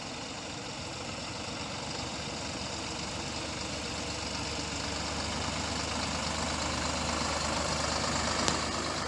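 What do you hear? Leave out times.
Diesel engines of a convoy of farm tractors running as they approach, growing steadily louder.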